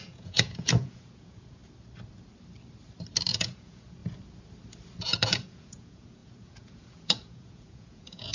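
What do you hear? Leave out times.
Rubber bands being stretched and slipped onto the clear plastic pegs of a Rainbow Loom, fingers knocking against the pegs.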